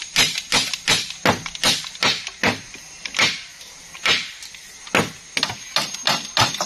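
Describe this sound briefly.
Wood being chopped by hand with a blade.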